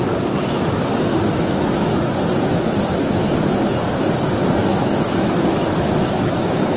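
Steady rush of a flowing river, an even noise that does not change.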